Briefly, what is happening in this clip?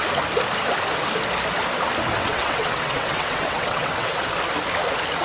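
Shallow rocky mountain stream running over and between stones: a steady rush of water, with a couple of soft low knocks.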